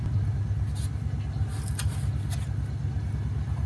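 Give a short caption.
A steady low hum.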